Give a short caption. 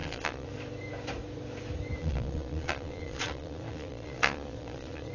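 White Knight tumble dryer running: a steady motor hum with the drum turning, and irregular clicks and knocks from the clothes tumbling inside.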